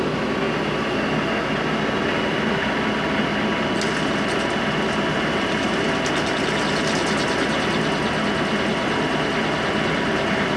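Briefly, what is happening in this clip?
Small metal lathe running steadily, its motor humming, while a razor blade held against the cutoff tool scores a round line into a spinning circuit board.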